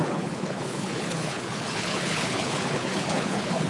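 Steady wash of water against shoreline rocks, an even hiss with no distinct knocks.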